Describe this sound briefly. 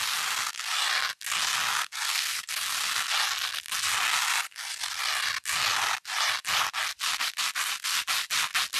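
Velcro hook tape being rubbed and scratched against loop tape in rapid repeated strokes, a crisp, crackly scratching with brief gaps between strokes.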